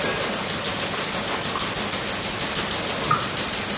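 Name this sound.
sieve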